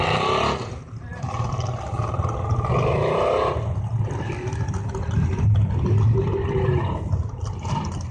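Off-road trucks and Jeeps running in a mud pit, their engines revving up in two bursts, near the start and about three seconds in, over a steady low rumble.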